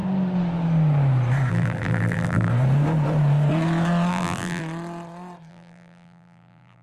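Alpine-Renault A110 rally car's four-cylinder engine driven hard. Its pitch drops for a couple of seconds, climbs again and holds, then fades away over the last couple of seconds as the car goes by.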